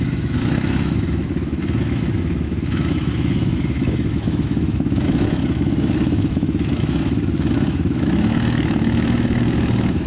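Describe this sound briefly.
ATV engines running: a loud, steady, low engine rumble with quads moving through muddy water.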